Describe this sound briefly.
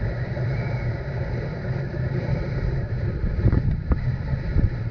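Motorcycle engine running steadily at cruising speed, with wind rushing over the microphone.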